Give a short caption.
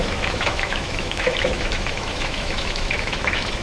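Cut okra crackling and sizzling as it fries in plenty of hot oil in a steel karahi, while a wire skimmer scoops the pieces out.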